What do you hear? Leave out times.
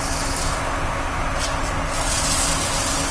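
Strokes of a Merkur 34G double-edge razor with a Rapira blade scraping over lathered stubble.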